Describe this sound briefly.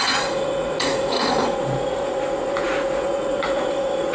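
Flat steel bar pieces clinking against each other and the cast-iron bench vise as they are stacked and clamped for a San Mai billet. There are several sharp metallic clicks.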